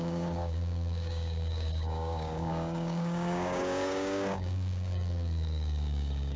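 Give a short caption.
Kawasaki Ninja 1000SX's inline-four engine under way, its revs climbing and dropping back several times as the rider accelerates and shifts or rolls off the throttle.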